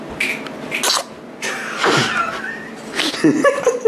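A man coughing close to the microphone in a few short bursts, then making wordless voiced sounds about three seconds in.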